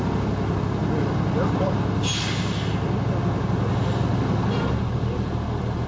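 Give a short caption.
City bus engine idling at the curb, with two sharp hisses of air released from its air brakes.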